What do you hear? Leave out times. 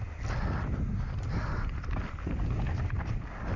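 Wind buffeting a helmet camera's microphone over the rumble and rattle of a mountain bike descending a rocky dirt trail, with many small knocks from tyres and frame hitting stones and roots.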